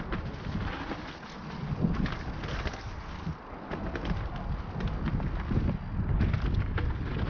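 Wind buffeting a helmet-mounted camera's microphone as a mountain bike descends a rough dirt trail, over a steady rush of tyres on dirt and frequent rattles and knocks from the bike over bumps.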